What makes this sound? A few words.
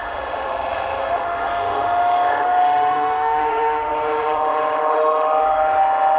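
engine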